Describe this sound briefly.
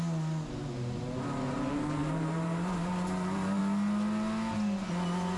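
Toyota Vios race car's 1NZ four-cylinder engine, fitted with a new exhaust, running hard on track. Its pitch climbs through each gear and drops at every upshift.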